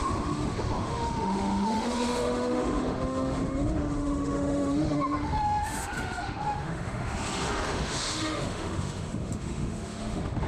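BMW 3 Series drift car's engine held high in the revs, its pitch stepping up and down as the throttle is worked, with tyres squealing as the car slides sideways.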